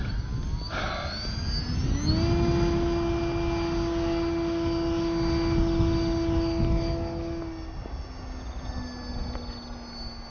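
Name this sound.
model airplane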